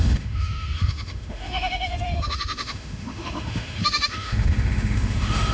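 Several goats bleating, about six short calls at different pitches, some high, each with a wavering quiver.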